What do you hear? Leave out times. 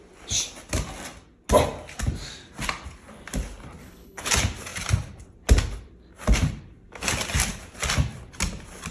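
Bull terrier's claws clattering and paws thumping on a hardwood floor as it jumps and lunges about, with an occasional bark.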